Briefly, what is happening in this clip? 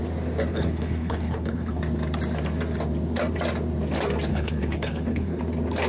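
Mini excavator's diesel engine running steadily under hydraulic load as it works a log-splitter attachment.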